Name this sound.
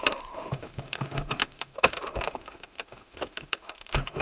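crackling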